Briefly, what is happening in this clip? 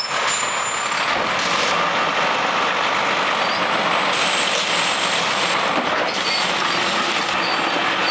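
Garbage truck's engine running steadily while the side-mounted cart tipper lifts and dumps a recycling cart into the hopper. Several sharp clanks.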